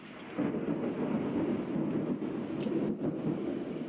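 Heavy rainstorm in strong wind, with a loud rumble of thunder that breaks in about half a second in and rolls on.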